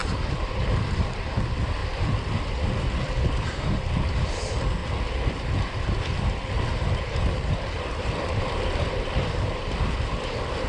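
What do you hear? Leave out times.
Wind rumbling over the microphone of a camera on a moving road bike, mixed with tyre noise on the tarmac.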